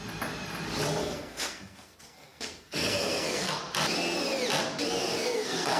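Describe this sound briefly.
Cordless drill driving screws through an OSB sheathing panel into a wooden frame.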